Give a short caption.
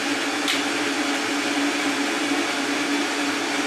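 Vitamix high-power blender running steadily with a full jar of frozen fruit and juice: a loud, even whir with a constant hum, like a jet engine, its pitch unchanging. A few faint ticks from counter-top items sit under it.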